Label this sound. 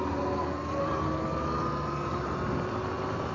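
electric motorbike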